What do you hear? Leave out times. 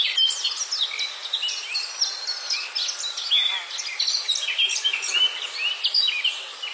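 A dense chorus of many small birds chirping, with short overlapping calls throughout.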